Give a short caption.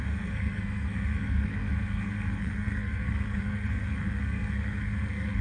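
Diamond DA40 light aircraft's engine and propeller droning steadily in cruise-like flight, heard from inside the cockpit, its pitch holding level throughout.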